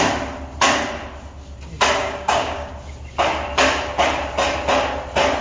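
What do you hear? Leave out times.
A hammer striking repeatedly on a construction site.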